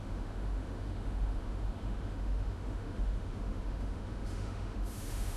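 A steady low rumble, with a hiss that starts about four and a half seconds in and fades away over about a second and a half.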